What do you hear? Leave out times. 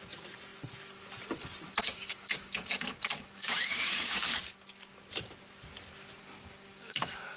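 Power driver spinning screws out of the plastic dash panel.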